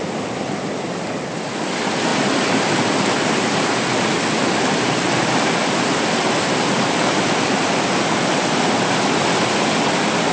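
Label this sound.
water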